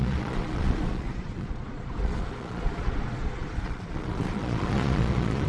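Sea waves breaking and washing around rocks, the surf hissing and swelling in surges, with wind buffeting the microphone.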